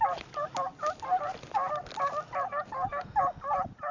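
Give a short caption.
A pack of beagles baying in rapid, overlapping short calls as they run a rabbit's scent track.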